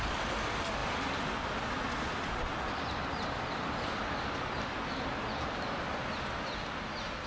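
Steady outdoor city ambience: a low hum of distant traffic, with faint short high chirps through the middle and a single click near the end.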